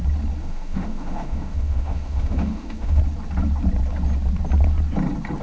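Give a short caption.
Wind buffeting the camera microphone on an open boat at sea: a low rumble that swells and fades, with faint scattered clicks over it.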